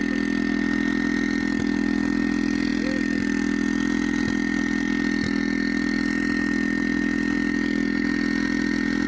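Small petrol engine of a portable rail-track machine running steadily at constant speed, with a thin, steady high whine over it.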